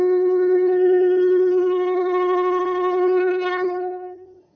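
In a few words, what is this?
conch shell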